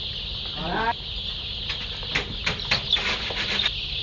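A large flock of young chicks peeping together in a continuous high chorus, with a few sharp clicks or knocks partway through.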